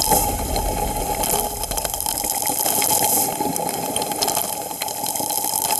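Fountain water spraying and spattering onto the camera, with sharp ticks of droplets hitting close to it. The spray comes and goes in swells.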